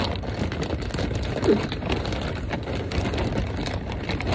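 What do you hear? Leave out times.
A mailed package of merchandise being opened and handled: irregular crinkling and rustling of packaging, with many small clicks and knocks.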